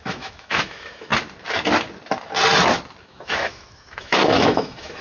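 A heavy sawn-timber beam being shoved and worked into its hole in the masonry wall: a string of irregular wooden scrapes and knocks, the loudest about four seconds in.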